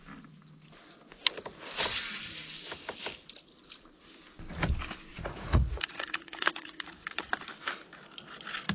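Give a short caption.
Fishing tackle being handled.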